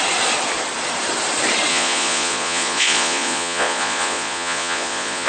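Pause with a steady hiss and no speech. A single sharp click about two and a half seconds in, and two shorter clicks near the end.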